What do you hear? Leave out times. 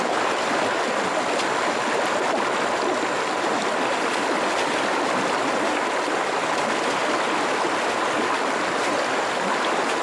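Shallow, fast-flowing river rushing over stones.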